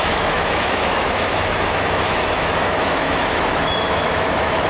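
Class 67 diesel-electric locomotive running at the platform, a steady mechanical rumble with a few faint, brief high-pitched squeals from the train's wheels.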